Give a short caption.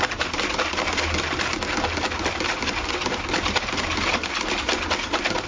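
Coil whisk with a wire spring head beating a liquid egg-and-sugar mixture in a metal bowl.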